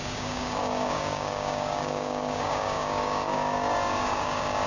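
Tefag Tefadyn 162W valve radio (1936/37) being tuned: under a low mains hum and hiss, a station's sound comes in about a second in as several steady tones, which change a few times as the dial moves.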